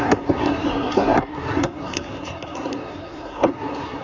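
Knife chopping through Spanish mackerel pieces onto a wooden chopping block: five sharp strikes at uneven spacing.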